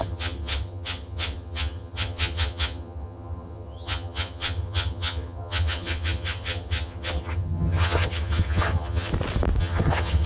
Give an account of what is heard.
Bird call funny
Recording some funny bird noise
bird, call, chirp, Funny, small, tweet